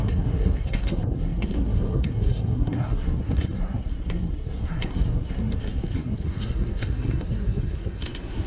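Wind buffeting the microphone of a moving bicycle, with tyre noise on asphalt and scattered clicks and rattles from the bike.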